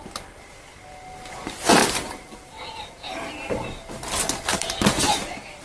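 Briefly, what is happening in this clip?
A clear plastic storage bag of Christmas baubles being handled: plastic rustling with a few sharp clicks and knocks.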